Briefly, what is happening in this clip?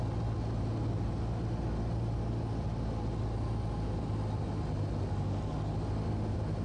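Cessna's single piston engine droning steadily inside the cabin, mixed with wind rush, during the approach and landing roll.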